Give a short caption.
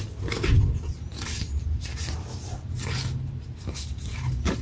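Old, dirty cardboard baseball cards scratching against one another as they are flipped through by hand, a faint series of short, irregular swipes.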